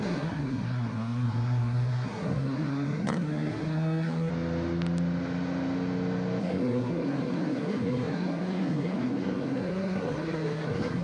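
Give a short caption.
Turbocharged drift car engine running under load on a chassis dynamometer during a tuning run, its revs rising and falling several times.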